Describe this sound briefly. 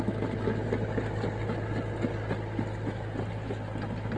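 SDLG crawler excavator's diesel engine running steadily while the arm and bucket work in the mud, a constant low hum with a rough clatter over it.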